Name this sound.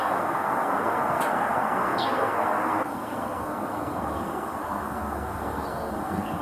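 bird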